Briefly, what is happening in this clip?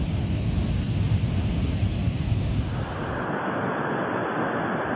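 Steady rush of a swollen, muddy river in flood.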